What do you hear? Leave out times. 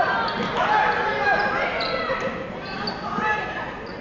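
Gymnasium sound during a basketball game: faint voices of players and spectators calling out, with a basketball being dribbled on the hardwood floor.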